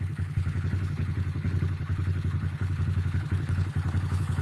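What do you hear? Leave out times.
Honda Grom's 125 cc single-cylinder engine idling at about 1,400 rpm.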